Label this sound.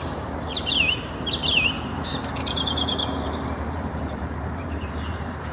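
bird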